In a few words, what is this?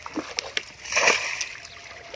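water splashing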